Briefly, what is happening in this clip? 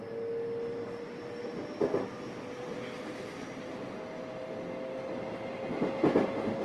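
JR West 321-series electric train running, heard aboard motor car KuMoHa 321-6: the traction motor whine, several tones together, rises slowly in pitch as the train gathers speed.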